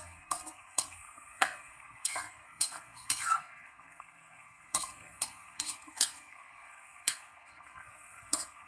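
Metal ladle stirring a thick coconut-milk stew in a thin metal pan, knocking and scraping against the pan in sharp, irregular clinks, about one or two a second.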